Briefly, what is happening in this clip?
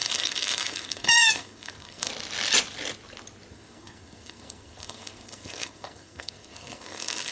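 A dog working at a gift-wrapped present with nose and paws: wrapping paper crinkling and tearing, with about eight short high squeaks scattered through.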